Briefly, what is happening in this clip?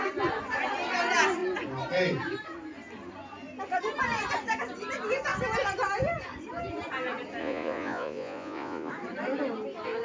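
Many voices talking over one another: the steady chatter of a crowd of party guests, echoing in a large hall.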